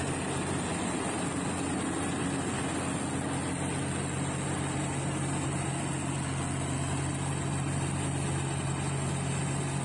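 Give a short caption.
Claas Crop Tiger 30 Terra Trac tracked combine harvester running steadily while cutting rice.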